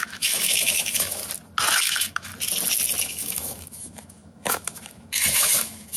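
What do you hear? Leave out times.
Dry rodent feed being poured and mixed by hand: plastic bags crinkling, and pellets, seeds and hay rattling and rustling into plastic storage tubs, with irregular sharp clicks and short pauses.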